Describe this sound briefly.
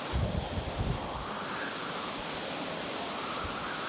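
Hurricane wind blowing hard through palm fronds over heavy surf pounding the beach.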